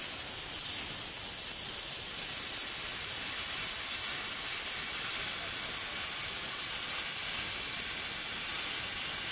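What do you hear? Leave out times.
Plasma torch of a portable CNC plasma cutting machine cutting steel plate: a steady, loud hiss of the plasma arc and its gas jet, high-pitched and unbroken.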